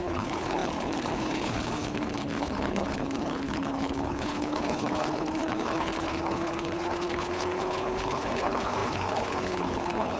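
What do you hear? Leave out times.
Street stock race car's engine at racing speed, heard from inside the car.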